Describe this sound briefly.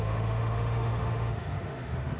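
Tractor engine running steadily with a low hum.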